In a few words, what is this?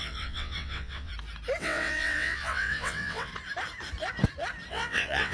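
laughter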